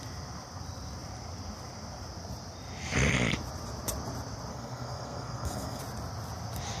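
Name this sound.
insects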